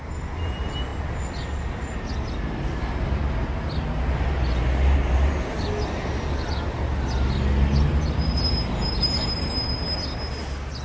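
City street ambience: a steady low rumble of traffic under a general outdoor noise bed.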